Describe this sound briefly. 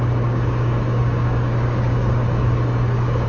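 Steady low hum with an even hiss beneath it: the background noise of the recording.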